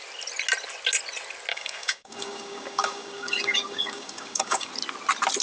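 A person eating close to the microphone: faint chewing and small wet mouth clicks, with two sharper clicks about half a second in.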